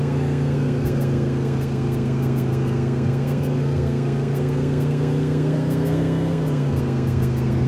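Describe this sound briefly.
Bus engine running steadily.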